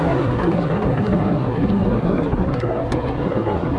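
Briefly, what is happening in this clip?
Tunnel car wash heard from inside the car's cabin: soft-cloth wash material scrubbing and slapping against the body and glass, with water and soap spraying onto the car.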